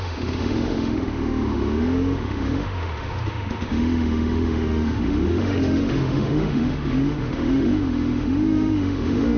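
Enduro dirt bike engine starting right after stalling, then revving up and down repeatedly as the bike is ridden over rocky ground.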